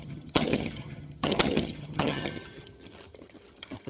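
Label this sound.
pistol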